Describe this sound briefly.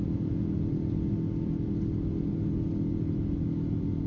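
Cabin noise of a Boeing 777-200ER in its climb after takeoff, heard from a window seat beside the wing: a steady engine drone with a constant hum over the rush of air.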